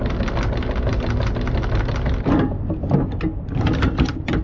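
Anchor chain clattering as the anchor is hauled in over the bow: a fast, even run of metallic clicks that breaks into separate clanks about halfway through, over the low drone of the boat's engine.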